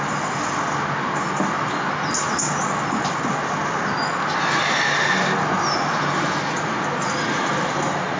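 Small birds chirping faintly now and then, short high chirps, over a steady background hiss, with a few light ticks.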